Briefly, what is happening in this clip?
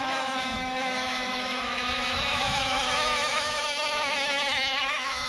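Radio-controlled model speedboat running flat out across the water, a high-pitched engine whine that rises and falls slightly in pitch as the boat turns and passes.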